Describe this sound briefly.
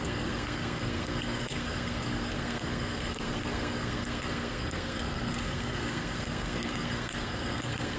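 Wood fire in a fire pit crackling and popping: irregular sharp snaps over a steady low hiss.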